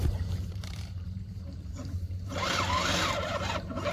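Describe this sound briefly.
Electric drive motors and gearboxes of two 1/10-scale RC crawlers whining as the trucks crawl through a shallow rocky creek, the pitch rising and falling with the throttle.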